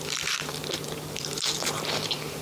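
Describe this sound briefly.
Close-miked chewing and biting of a Famous Star cheeseburger with lettuce and onion, full of small sharp crunching clicks.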